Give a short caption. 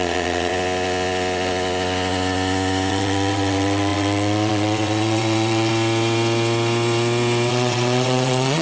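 Stihl MS460 two-stroke chainsaw engine driving a motorized bicycle, running hard under load, its pitch climbing slowly as the bike gathers speed.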